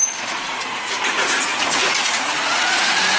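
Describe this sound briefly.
Peterbilt 320 garbage truck with an Amrep automated side-loader working its arm: the engine revs up and down and the hydraulic whine rises and falls with it several times. Sharp clanks come from the arm gripping and dumping the cart, along with air-brake hisses.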